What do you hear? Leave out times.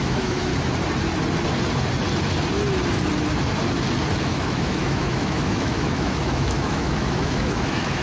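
Heavy tropical rain pouring onto a wet road and pavement.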